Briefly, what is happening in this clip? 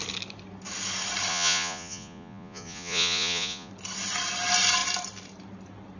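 Kaara boondi, crisp fried gram-flour pearls with peanuts, being poured batch by batch into a clear plastic jar.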